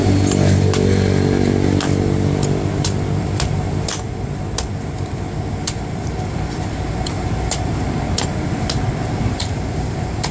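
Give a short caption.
Machete chopping a green coconut.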